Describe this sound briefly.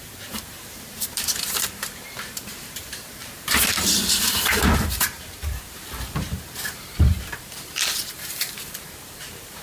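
Handling noises at an open dishwasher.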